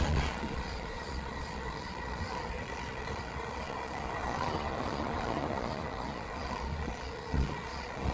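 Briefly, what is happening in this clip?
Class 66 diesel locomotive running through at speed at the head of a freight train.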